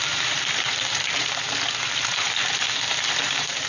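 Halved okra and potatoes sizzling in hot oil in a nonstick frying pan as they are stirred with a silicone spatula: a steady hiss with many small crackles.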